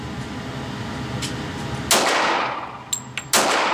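Two pistol shots from a Glock, about a second and a half apart, each followed by a long echoing decay in the indoor range.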